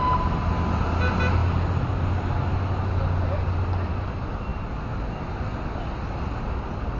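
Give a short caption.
Busy city-street traffic.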